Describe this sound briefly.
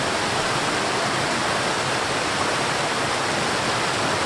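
Waterfall cascading over rocks.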